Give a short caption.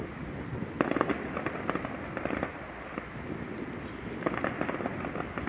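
Fireworks display going off.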